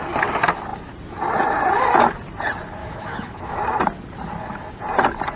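Axial SCX10 III early Ford Bronco RC rock crawler's electric motor and gear drive whining in short bursts of throttle as it climbs a rock ledge, with tyres scraping and clicking on the rock; a sharp click about two seconds in is the loudest sound.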